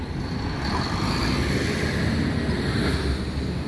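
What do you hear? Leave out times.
City street traffic.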